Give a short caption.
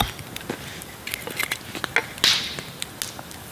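Carving axe hewing a piece of oak braced on a chopping log.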